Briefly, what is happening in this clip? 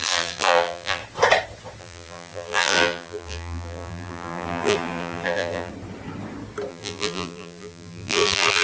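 Hand tools being handled: scattered sharp clicks and knocks as a caulking gun is set down and tools are pulled from a leather tool pouch, with a few louder metallic knocks.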